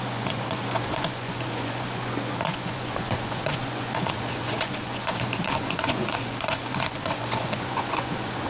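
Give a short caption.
T10 screwdriver backing out the small screws of a DVR's metal hard-drive bracket.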